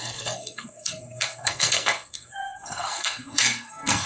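Plastic toy gun and magazine being handled: a string of sharp, irregular clicks and clacks, the loudest about three and a half seconds in.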